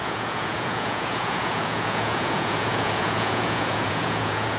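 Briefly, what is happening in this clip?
Ocean surf breaking and washing up a sandy beach.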